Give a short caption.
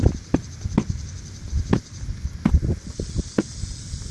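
Footsteps crunching on loose graded dirt: a quick run of steps.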